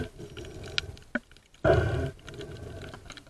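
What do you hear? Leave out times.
Underwater noise from a diver moving in the water.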